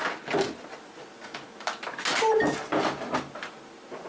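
Glass vodka bottle being handled, with light knocks and clacks and then a louder cluster of clicks and scrapes from about two to three and a half seconds in as its screw cap is twisted open.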